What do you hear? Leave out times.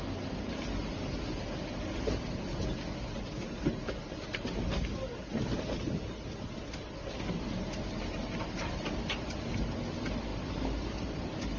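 Pickup truck engine running steadily with a low rumble on a rough dirt track, with a few short knocks.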